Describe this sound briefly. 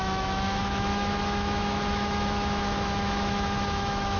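Electric motor and propeller of a TBS Caipirinha flying wing, heard from its onboard camera: a steady whine over wind rush.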